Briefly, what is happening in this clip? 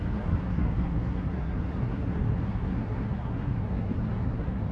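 Steady rumble of city road traffic, even and unbroken, with no bird calls standing out.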